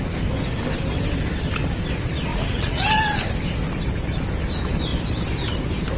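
Outdoor village ambience: a steady hiss with faint bird chirps and a few light clicks, and one short, high call that rises and falls about halfway through.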